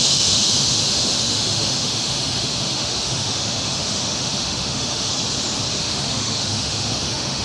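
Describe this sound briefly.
Insect chorus, a dense high buzzing hiss that swells and fades slowly several times, over a steady low background rumble.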